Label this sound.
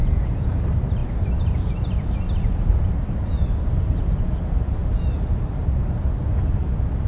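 birds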